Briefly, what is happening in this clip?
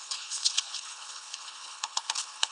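A great tit at a bird feeder: scattered sharp taps.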